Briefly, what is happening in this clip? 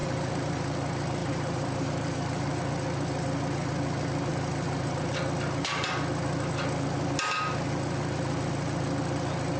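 A 12-inch-gauge miniature railway locomotive's engine running steadily at idle.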